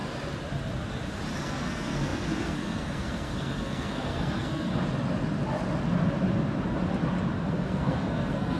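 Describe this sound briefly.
City trams running on street track, mixed with road traffic: a steady rumble of wheels on rail with scattered clicks.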